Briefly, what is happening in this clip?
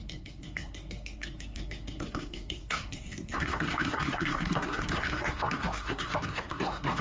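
Metal fork beating a runny egg, milk and melted-butter mixture in a bowl.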